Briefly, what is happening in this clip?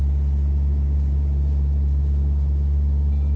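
Car engine heard from inside the cabin while driving, a steady low drone.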